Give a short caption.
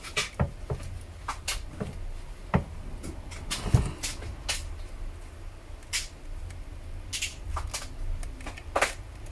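Plastic opening pick working along the edge of a smartphone's glued back cover, cutting through the adhesive: a string of irregular faint clicks and short scrapes.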